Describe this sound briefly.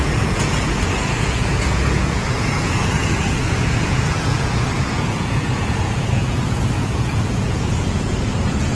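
Steady city road traffic: cars, trucks and motorbikes running past close by, a continuous mix of engines and tyre noise.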